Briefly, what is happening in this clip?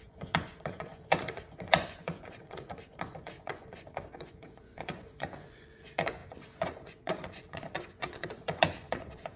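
Ratchet screwdriver clicking in quick, irregular runs as it turns a spoiler fixing screw out of its plastic clip.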